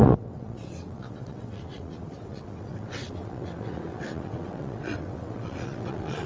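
Loud blizzard wind blowing, cutting off abruptly about half a second in. A quiet stretch follows with scattered soft crunches of footsteps in snow.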